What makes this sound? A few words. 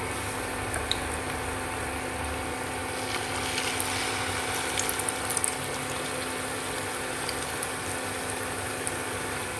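deep frying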